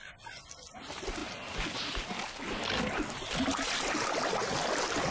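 Water splashing and sloshing as a large crocodile wades through shallow water, growing louder over several seconds, with a short pitched call near the end.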